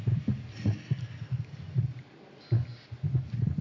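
Microphone handling noise through a PA: a run of irregular low thumps and bumps as the mic on its boom stand is adjusted, with a short lull a little after halfway.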